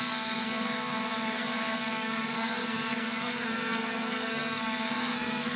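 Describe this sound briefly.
SJRC F22S 4K Pro quadcopter drone hovering in place, its motors and propellers giving a steady, multi-toned whine. It is holding its hover on a low battery, the remote showing it in the red at around 15%.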